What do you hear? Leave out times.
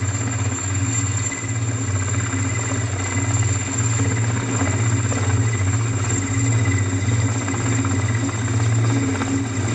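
Mi-8 helicopter's main rotor and twin turboshaft engines, running loud and steady as it comes in low to land close by.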